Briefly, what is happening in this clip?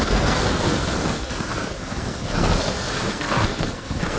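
Skis scraping and chattering over firm, chopped-up snow on a steep ski run, with wind rushing over the microphone. The noise comes in uneven surges.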